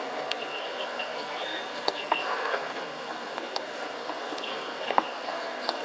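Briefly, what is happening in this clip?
Steady rain falling, with birds giving short chirps over and over. There are a few sharp drips or ticks.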